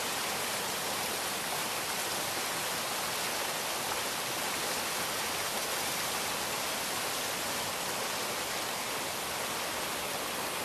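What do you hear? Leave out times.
River rapids rushing over boulders: a loud, steady rush of whitewater.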